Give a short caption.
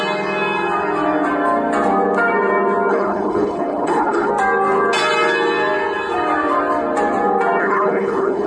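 A church's full-circle ring of bells ringing rounds, heard close up in the belfry: a steady run of overlapping bell strikes.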